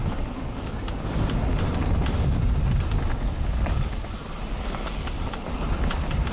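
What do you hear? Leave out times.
Mountain bike descending a rough dirt trail, heard from a helmet-mounted camera: heavy wind buffeting the microphone and tyres rolling over dirt, with frequent knocks and rattles from the bike over bumps. The rush swells louder on the faster stretches.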